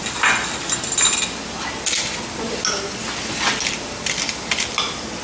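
A utensil clicking and scraping against a small bowl of melted chocolate as pretzels are dipped and stirred, in about half a dozen light, irregular taps.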